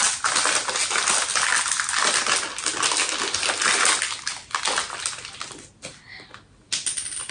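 Thin clear plastic packet of marble-run balls crinkling as it is handled and opened. The crinkling is dense and continuous for about five seconds, then turns into sparser crackles.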